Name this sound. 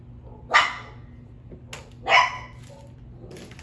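dog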